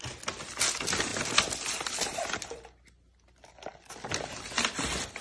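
Brown paper takeout bags rustling and crinkling as food containers are handled inside them, with a short lull about halfway through.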